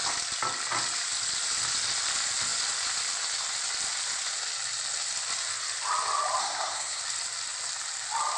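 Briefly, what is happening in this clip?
Garlic, diced tomatoes and chopped onion sautéing in olive oil in a pan.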